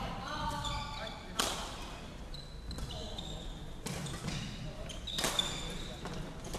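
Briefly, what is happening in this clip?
Badminton play in a large, echoing sports hall: sharp racket strikes on the shuttlecock and footfalls on the wooden court.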